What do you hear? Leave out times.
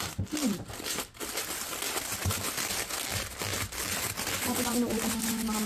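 Packaging being torn open and crinkled by hand as photo-folio sets are unwrapped, in quick irregular crackles.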